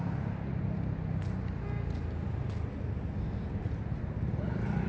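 City street traffic: a steady low rumble of vehicles on the road, with a couple of faint clicks.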